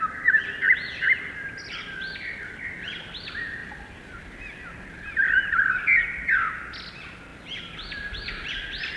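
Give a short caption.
Birdsong: several small birds chirping and trilling together, with four bursts of quick, louder chirps.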